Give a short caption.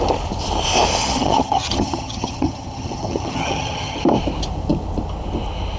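Jumper-cable clamps and metal parts being handled in a snowmobile's engine bay: scattered clicks and knocks.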